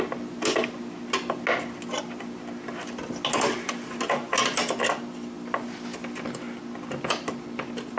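Irregular clicks and light knocks as a PCIe expansion card and its metal bracket are wiggled against the slot and case while being lined up, which it is not doing because the bracket is caught, over a steady low hum.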